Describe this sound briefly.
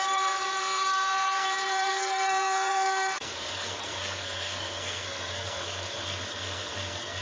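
Electric random orbital sander running on hardwood, hooked up to a dust extractor.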